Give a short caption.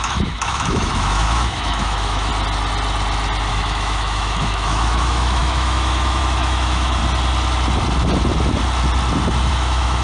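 John Deere farm tractor engine running with a deep, steady drone while the tractor is driven about.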